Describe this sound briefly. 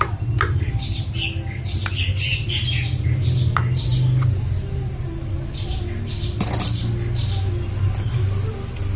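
Scattered light metallic clicks and clinks of a motorcycle clutch assembly being handled as the clutch basket and plates of a Yamaha Vega ZR engine are worked loose and lifted out, over a low steady hum. Short chirps are scattered among the clicks.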